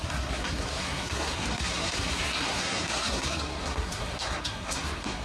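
Freight train of loaded centerbeam lumber flatcars rolling past, steel wheels clicking irregularly over the rail joints above a steady low rumble.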